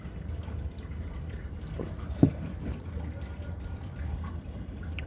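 Whisky being sipped neat from a glass tumbler: faint small liquid and handling sounds over a low steady hum, with one soft knock of the glass about two seconds in.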